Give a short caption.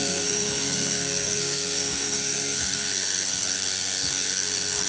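Home-rebuilt coil tattoo machine with a single needle buzzing steadily as it lines lettering into skin.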